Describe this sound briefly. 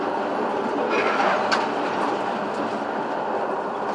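Tram on its track, heard from inside the driver's cab.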